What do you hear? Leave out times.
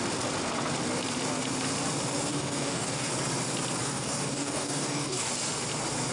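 Nova Bus RTS city bus heard from inside the cabin, its Detroit Diesel Series 50 engine and ZF Ecomat automatic transmission running with a steady whine.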